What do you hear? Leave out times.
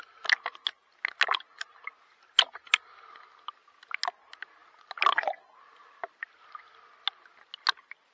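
Water splashing, sloshing and gurgling from swimming strokes.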